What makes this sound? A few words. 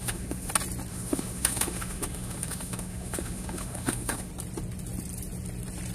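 outdoor ambience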